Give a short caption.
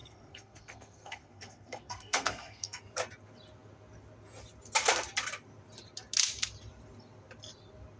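Yellow electrical wire being pushed and pulled through grey flexible corrugated PVC conduit by hand, with short scraping and clicking handling noises in scattered spells and quieter stretches between.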